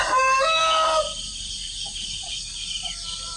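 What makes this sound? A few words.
rooster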